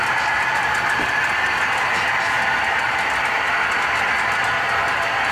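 HO scale model train rolling along the layout track, a steady even running hiss with no change in pace.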